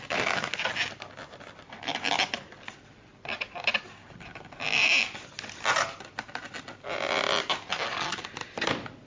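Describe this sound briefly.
Latex modelling balloons scratching and squeaking as they are handled and a felt-tip marker draws eyes on them, in short irregular bursts.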